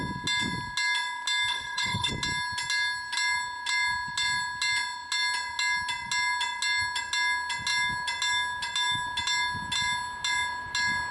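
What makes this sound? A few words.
crossing bell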